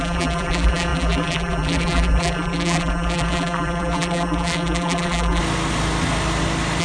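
An engine idling steadily, an even hum that does not change.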